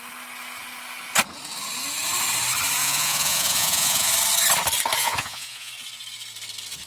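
Battery-driven motor of a Bandai Spiral Shooter toy launcher whirring up to fire its small toy motorbike out of the dragon's mouth. There is a sharp click about a second in. The whirring grows louder for a few seconds, a few clatters come around four and a half seconds in, and then a quieter steady hum follows.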